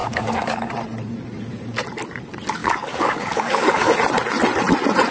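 Muddy toys clattering in a plastic basket as one is picked out, then a hand swishing and splashing the toy in water to wash off the mud, the splashing growing louder.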